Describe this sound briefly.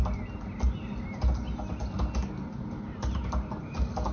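Typing on a Mac laptop keyboard: irregular runs of soft key clicks with short pauses between them. Faint bird chirps sound in the background.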